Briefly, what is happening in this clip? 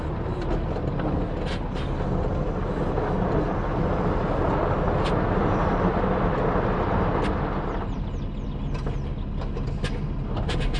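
Scania R580 truck's V8 diesel engine running steadily at low revs while the truck manoeuvres.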